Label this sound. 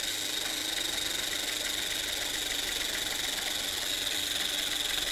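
angle grinder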